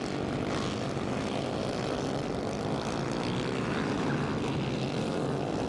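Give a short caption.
Several 250 cc racing kart engines running hard, their pitch rising and falling as the karts accelerate, lift and pass.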